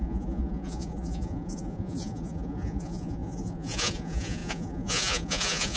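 Eating sounds: a plastic fork scraping and picking at chili cheese fries in a cardboard tray, and chewing, with small clicks and a cluster of louder scraping, crunching noises near the end, over a steady low hum.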